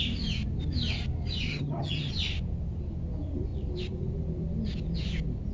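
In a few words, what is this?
bird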